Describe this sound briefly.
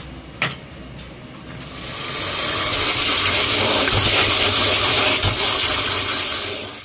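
Cold tap water running into a mesh strainer of cooked noodles as hands rub and rinse them.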